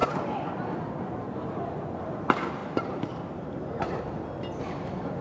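Badminton rally: several sharp racket strikes on the shuttlecock, the loudest just after the start and about two and a half seconds in, with a few short high shoe squeaks on the court floor near the end.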